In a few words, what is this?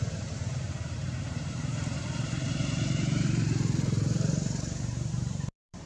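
engine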